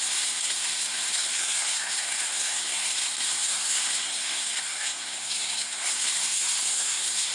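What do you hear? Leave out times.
Garden hose spray nozzle jetting water onto quartz crystal points and clusters in a wire-mesh sifting screen: a steady hiss of spray with water spattering over the rocks and mesh.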